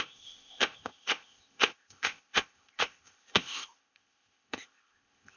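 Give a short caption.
Kitchen knife chopping a peeled potato into thin strips on a wooden cutting board.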